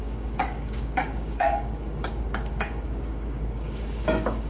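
Wooden spoon knocking and scraping against a stainless steel bowl as raw shrimp are pushed out into a frying pan: about six sharp taps in the first three seconds, several with a short metallic ring, then a few more knocks near the end.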